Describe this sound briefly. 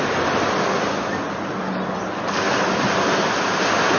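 Small waves breaking and washing up a sandy beach: a steady rush of surf that swells and eases as each wave comes in.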